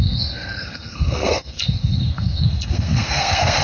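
Someone eating cup noodles, slurping the soup and noodles, with a couple of light clicks and a longer slurp near the end. A low irregular rumble sits underneath on the microphone.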